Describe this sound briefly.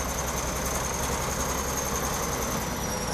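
Shantui SD22 crawler bulldozer's diesel engine running steadily under load as it pushes a blade full of dirt.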